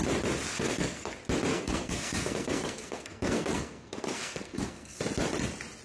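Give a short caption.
Aerial fireworks going off in quick succession.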